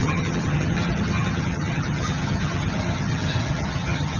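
12 kVA diesel generator set running steadily inside its sound-proof acoustic enclosure: a low, even engine hum with a fast regular pulse.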